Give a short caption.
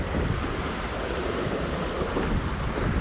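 Choppy harbour water sloshing and splashing against the boulders of a rock breakwater, with wind buffeting the microphone.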